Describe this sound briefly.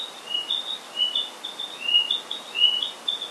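Songbirds singing.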